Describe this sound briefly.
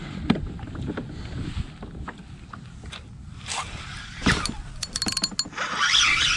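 Handling noise from a kayak angler jigging a spinning rod.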